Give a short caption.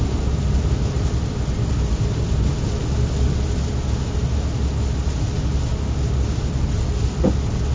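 Steady road noise inside the cabin of a car travelling at about 45 mph on a wet, slushy road: a low rumble under a hiss that sounds like rain.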